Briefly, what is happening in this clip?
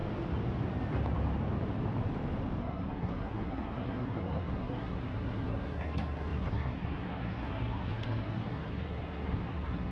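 City street traffic: cars passing and idling close by, a steady rumble of engines and tyres.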